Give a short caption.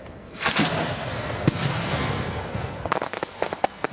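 1.3G display fireworks shells bursting: a series of sharp booms.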